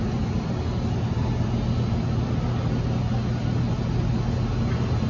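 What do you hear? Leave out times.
Steady low hum and rumble, the background noise of a large indoor arena.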